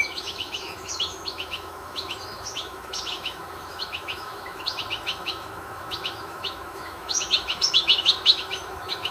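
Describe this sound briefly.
Small birds chirping in quick, repeated bursts.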